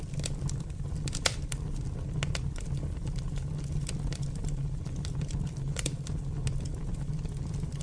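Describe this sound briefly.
Open fire burning with irregular crackles and pops over a steady low rumble.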